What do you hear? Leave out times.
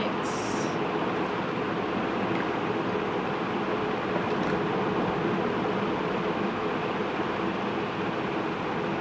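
Steady hum and rush of room air conditioning.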